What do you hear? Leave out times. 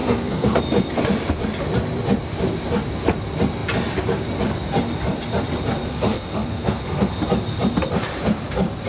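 Harz narrow-gauge DR Class 99.23-24 2-10-2T tank steam locomotive working.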